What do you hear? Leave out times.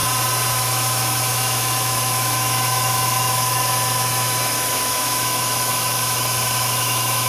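MAHO milling machine running: a steady low motor hum with a steady high whine over it. The hum grows stronger and eases off several times.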